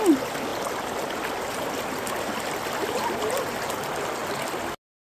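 Shallow, rocky mountain creek rushing over and between boulders, a steady even water noise that cuts off suddenly near the end. A short sliding vocal sound is heard at the very start.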